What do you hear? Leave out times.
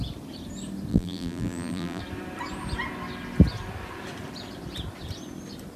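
Small birds chirping over and over in the background.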